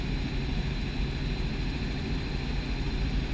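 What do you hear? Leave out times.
Helicopter in cruise heard from inside the cabin: the engine and rotors make a steady drone with a thin high whine held above it.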